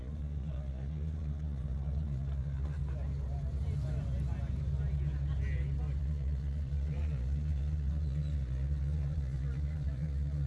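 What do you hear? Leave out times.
Ford Fairlane convertible's engine running steadily at idle, a deep even hum.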